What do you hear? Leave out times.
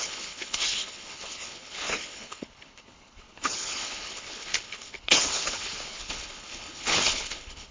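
Tall napier grass stalks being cut by hand with a blade.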